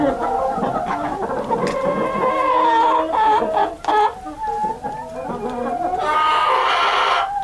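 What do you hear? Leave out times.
A flock of Columbian Rock chickens clucking and calling over one another.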